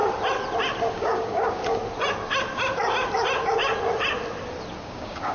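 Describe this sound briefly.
Dogs barking and yipping in runs of short, quick calls, with brief pauses between the runs.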